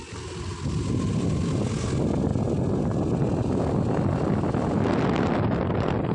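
Motorcycle running along a road with wind rushing over the microphone; the noise dips briefly at the start, then builds and stays loud.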